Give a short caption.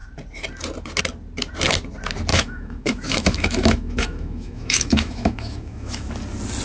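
Packing tape being slit with a box cutter and torn off a cardboard box, with scattered sharp clicks, scrapes and tearing as the box is handled and its flaps pulled open.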